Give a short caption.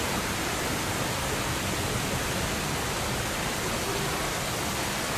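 Steady hiss of a thin waterfall spraying and splashing down a sandstone cliff overhang.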